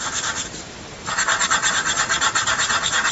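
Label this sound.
marker pen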